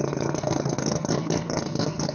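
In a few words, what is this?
rotary engine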